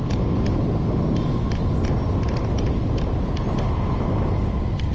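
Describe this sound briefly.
Road traffic noise heard from a moving bicycle, a steady low rumble of passing vehicles.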